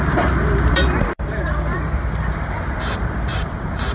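Aerosol can of galvanizing compound: a few sharp clicks as the can is shaken, then two short hisses of spray about three seconds in, over a steady low rumble.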